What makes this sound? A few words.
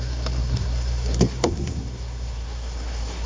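car engine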